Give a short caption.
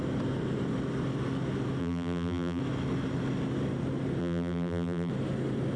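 Propeller aircraft engine running steadily at an even pitch, with a constant low hum under a loud rushing noise.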